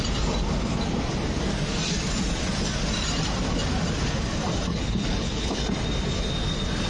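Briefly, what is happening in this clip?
Express train running over the track, heard aboard: a steady rumble with irregular clicks from the wheels over rail joints and points.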